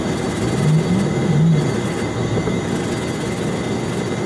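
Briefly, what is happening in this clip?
Dry hand sanding: sandpaper rubbed over filler primer on a 3D-printed plastic helmet, a steady scratchy hiss.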